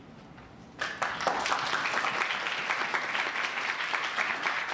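Audience applauding, breaking out suddenly about a second in and going on steadily: many hands clapping at the end of a talk.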